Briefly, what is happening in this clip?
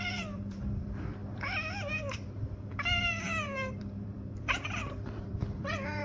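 Domestic cats chirping and chattering. First come scattered soft clicks and a few short falling chirps.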